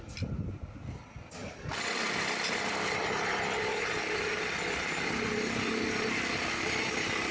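Hollow concrete block making machine starting up about one and a half seconds in, then running with a loud, steady mechanical noise.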